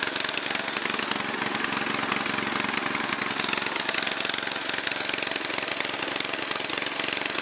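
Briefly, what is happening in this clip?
Ariens rear-engine riding mower's 8 hp Tecumseh single-cylinder engine starting up.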